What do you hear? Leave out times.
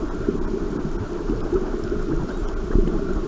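Underwater noise heard through a submerged camera: a muffled, steady rushing with crackling and scattered clicks.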